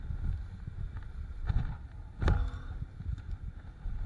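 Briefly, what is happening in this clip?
Wind buffeting the microphone over the rumble and rattle of a mountain bike rolling fast down a dirt trail.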